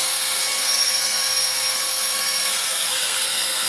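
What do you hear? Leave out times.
Cordless 18V track saws, a Metabo and a Milwaukee M18, running along a guide rail while making bevel cuts through board: a steady high motor whine over the noise of the blade cutting.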